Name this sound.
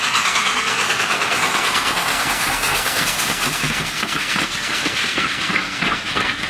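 steam train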